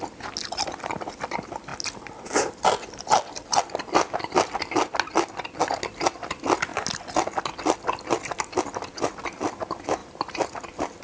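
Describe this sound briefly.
Close-miked eating of spicy noodle soup: steady wet chewing and small slurps.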